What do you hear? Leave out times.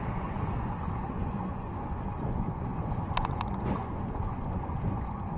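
City bike rolling along a paved bike lane, picked up by a handlebar-mounted action camera: steady tyre and road rumble with wind on the microphone and rattle from the bike.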